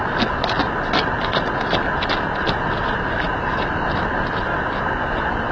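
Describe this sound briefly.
A horse's hooves on dirt while it circles on a lunge line: faint, scattered footfalls over a steady background hiss.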